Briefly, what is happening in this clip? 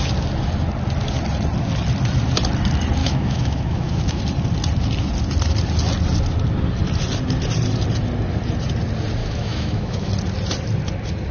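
Close handling noises of someone working by hand among brush and debris.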